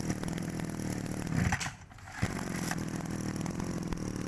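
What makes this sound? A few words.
brush cutter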